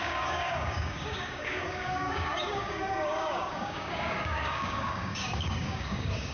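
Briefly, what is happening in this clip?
Basketball game in a large sports hall: a basketball bouncing on the hardwood court, with players' and onlookers' voices calling out over the play.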